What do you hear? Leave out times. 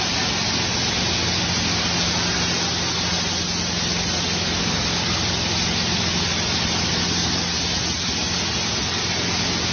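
Compressed-air paint spray gun hissing steadily as it sprays paint onto a car body, over a steady low hum.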